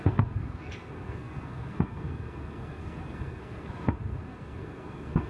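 Aerial fireworks shells bursting. A quick pair of booms comes just after the start, then single booms about two seconds apart, over steady background noise.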